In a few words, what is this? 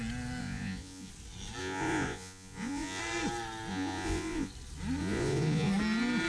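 cattle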